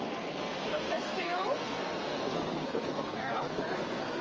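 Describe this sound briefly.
Ocean surf breaking on a beach, a steady wash of waves, with wind on the microphone and scattered short voice calls over it.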